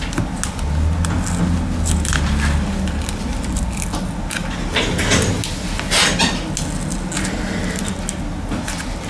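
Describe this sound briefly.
Scattered small clicks, ticks and scrapes of hand tools working on a ZTE Axon 7 Mini smartphone's casing as the back cover is taken off.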